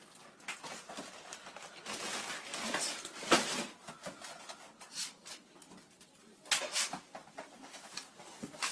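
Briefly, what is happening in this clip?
Grocery bags and packages rustling and crinkling in irregular bursts as they are carried and handled by dogs.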